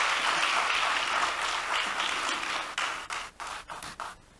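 Church congregation applauding in praise. The clapping fades away over about three seconds into a few last scattered claps.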